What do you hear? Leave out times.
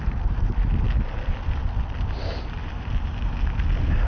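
Wind buffeting the camera microphone while an electric mountain bike rolls fast over dirt and gravel, with tyre crunch and rattling knocks from the bike throughout.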